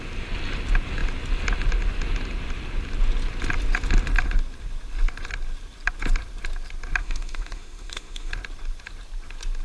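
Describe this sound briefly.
Wind buffeting a helmet-mounted camera's microphone as a mountain bike rolls over slickrock, with tyre noise and frequent sharp knocks and rattles from the bike over bumps.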